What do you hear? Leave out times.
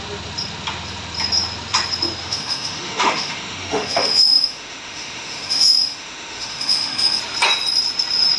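Repeated sharp metal clanks and knocks from tow-truck rigging and chains being worked on a wrecked truck's front, over a steadily running engine.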